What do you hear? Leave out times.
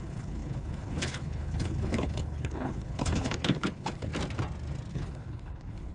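Hooked peacock bass thrashing at the surface beside an aluminium boat.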